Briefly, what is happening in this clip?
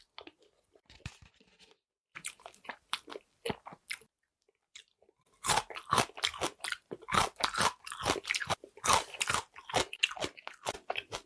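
Close-up chewing and crunching of a mouthful of sushi, with wet mouth clicks.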